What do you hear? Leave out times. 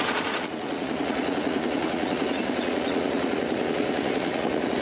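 A small engine running with a rapid, even chugging.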